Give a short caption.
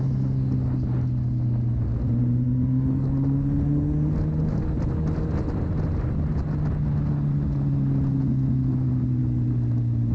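Sport motorcycle engine running at steady revs while riding.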